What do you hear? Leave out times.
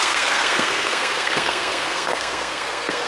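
Steady rush of flowing stream water, with faint scattered ticks and drips.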